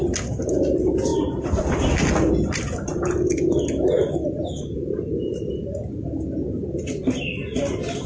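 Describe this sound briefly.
Domestic pigeons cooing, a low rolling coo that goes on throughout, with scattered sharp clicks and short high chirps from small birds over it.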